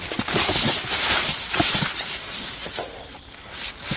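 Rummaging through discarded items in a dumpster: irregular knocks, rustles and clatter of boxes and bags being moved.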